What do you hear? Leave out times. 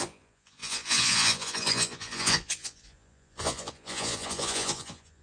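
Thick plastic jewelry bags handled and crinkling, in several short bursts of rustling with pauses between.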